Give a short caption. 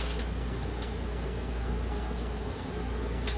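Inside a New Flyer XDE40 diesel-electric hybrid bus under way: a steady low drivetrain and road rumble.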